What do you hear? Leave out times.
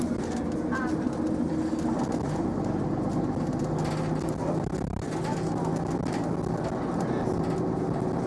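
Metro-Scania single-deck bus engine running while the bus is under way, heard from inside the passenger saloon. Its steady engine note shifts in pitch a few times.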